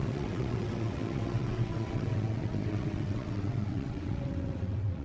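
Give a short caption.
Inside a moving metro train: a steady rumble with a motor whine that falls slowly in pitch as the train slows.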